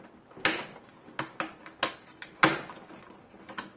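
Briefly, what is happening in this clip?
A cordless electric screwdriver runs in three bursts with a steady motor whine, backing screws out of a laptop's display lid.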